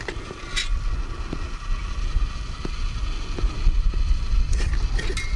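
Wind buffeting the microphone as a steady low rumble, with a few sharp clicks: one near the start, one about half a second in, and two near the end.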